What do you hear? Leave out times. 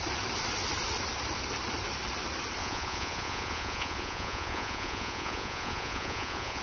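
Artificial garden waterfall splashing down a rock wall into a pond.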